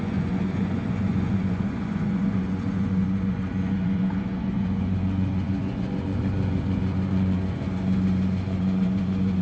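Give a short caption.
Kubota DC-70 combine harvester running steadily while cutting rice.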